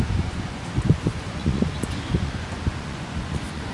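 Low, uneven wind rumble on the microphone with a few faint soft thumps.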